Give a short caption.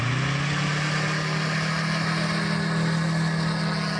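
Magni gyroplane's engine and pusher propeller throttling up for the takeoff roll.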